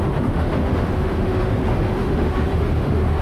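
Turbocharged EP912STi (Rotax 912-based) engine and two-blade propeller of a RANS S-7S bushplane running at steady power as the plane rolls on grass, with a steady hum over a low rumble.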